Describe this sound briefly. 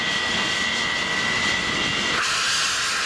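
English Electric Lightning's Rolls-Royce Avon turbojets running on the ground with a loud, steady high whine.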